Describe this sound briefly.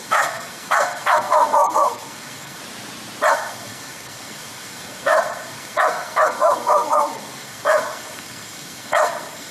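A Kai Ken dog barking over and over: short barks, some alone and some in quick runs of four or five.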